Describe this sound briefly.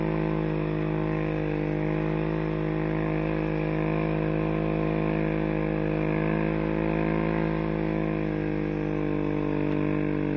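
Tracked ATV's engine running steadily under load as it ploughs through fresh snow.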